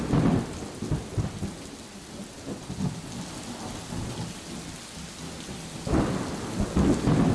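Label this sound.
thunderstorm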